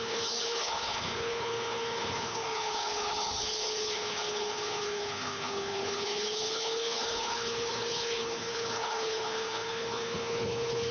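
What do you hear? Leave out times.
Holden VF Commodore's 6.0-litre V8 held at high revs through a burnout, wheels spinning. The engine note stays high and steady, its pitch wavering slightly with brief dips, over the hiss of the spinning tyres.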